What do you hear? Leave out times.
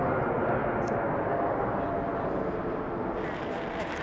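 A Boeing 747 freighter's four jet engines at go-around thrust as the aircraft climbs away overhead.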